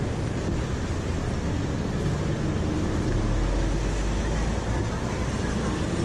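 Loud, steady traffic noise: a low vehicle rumble under a constant hiss, with a deeper hum swelling for a moment about halfway through.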